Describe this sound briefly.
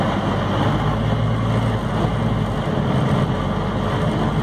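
A Scania CN270UB OmniCity city bus heard from on board while it drives.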